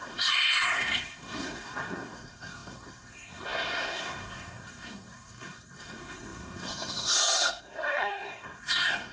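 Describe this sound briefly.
A goat doe in difficult labour (dystocia) bleating while she is assisted by hand.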